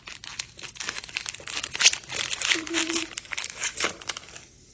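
Foil booster-pack wrapper crinkling and crackling as it is torn and pulled open by hand. The crackle stops about four and a half seconds in.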